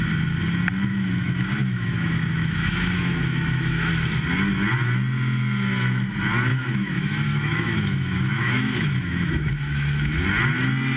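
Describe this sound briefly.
A snow machine's engine running hard through deep powder snow.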